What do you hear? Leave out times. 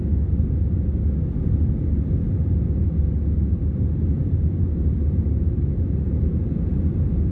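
Airbus A320 cabin noise during the climb after takeoff, a steady deep rumble of the jet engines and airflow heard from a window seat.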